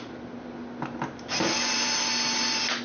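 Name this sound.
electric screwdriver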